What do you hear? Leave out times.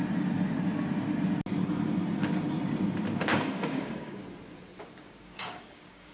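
Black+Decker air fryer's fan running with a steady low hum.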